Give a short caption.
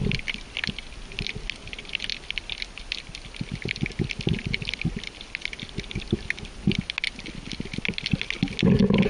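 Underwater sound picked up by a camera held below the surface: a continual crackle of sharp clicks.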